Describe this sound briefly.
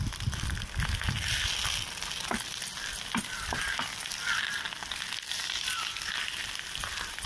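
Crackling, rustling noise of a steel bowl pressing and smoothing moist rice poda pitha batter in a pan lined with fresh green leaves, the leaves crinkling under it, with scattered sharp clicks of metal on metal.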